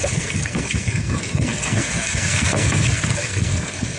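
Lake water sloshing and splashing around an inflatable plastic water-walking ball as it rocks on the surface, with irregular soft thumps and a few sharper knocks.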